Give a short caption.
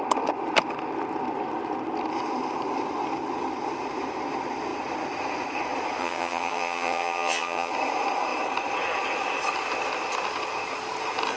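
Steady road and wind noise from a bicycle riding through slow city traffic.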